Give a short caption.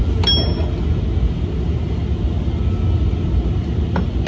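Metal clinking in an engine bay.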